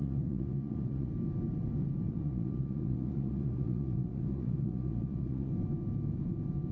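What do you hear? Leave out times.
Steady cabin noise inside a jet airliner climbing after takeoff: a deep, even rumble of engines and airflow with a few faint steady whining tones above it.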